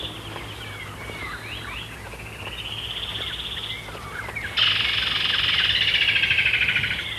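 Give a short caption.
Woodland kingfisher calls.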